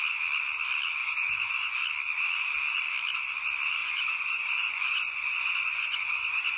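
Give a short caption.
A steady, dense chorus of calling frogs, a fast continuous trill that never lets up.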